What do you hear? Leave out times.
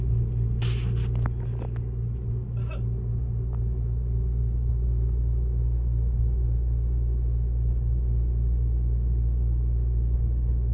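Steady low rumble and hum inside a Seibu Laview limited-express carriage.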